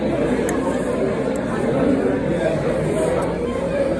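Restaurant dining-room chatter: many people talking at once in a steady babble of voices.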